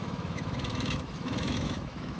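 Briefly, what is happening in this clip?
Go-kart's small engine running steadily while the kart is driven.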